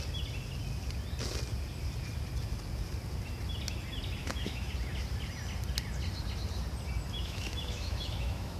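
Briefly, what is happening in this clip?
Birds chirping in short repeated calls over a steady low outdoor rumble. Beneath them is the soft scraping and rustling of loose potting soil being dug through by gloved hands, with a few sharp clicks.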